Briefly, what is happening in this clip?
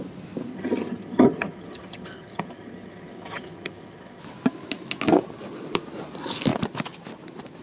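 Handling noises of things being moved and set down.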